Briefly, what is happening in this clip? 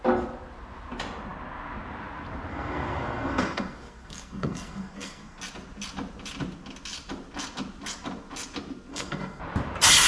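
Compressed-air blowgun blowing out a Kubota mini excavator's radiator.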